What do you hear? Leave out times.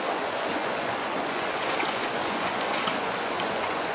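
Water rushing steadily.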